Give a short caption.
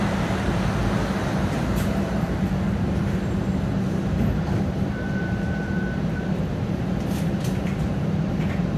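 TTC streetcar running along the track, heard on board: a steady rumble and hum.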